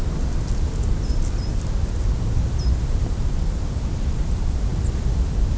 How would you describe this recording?
Sitting in the meadow with microphone facing to the park. Listing to birds left and right seemingly undisturbed by noise pollution. Recorder: Tascam DR-05